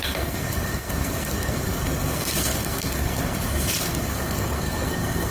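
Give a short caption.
Pot of fish soup boiling on the stove: a steady bubbling rumble with scattered sharp pops, over a faint steady high tone.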